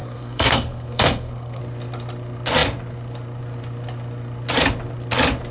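IBM Correcting Selectric III electric typewriter typing single characters: six sharp clacks of the type ball striking the paper, unevenly spaced, over the steady hum of its running motor.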